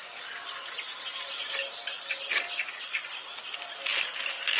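A few crisp knife cuts through pak nam (Lasia spinosa) stalks held in the hand: one about two and a half seconds in and two near the end, over faint insects chirping.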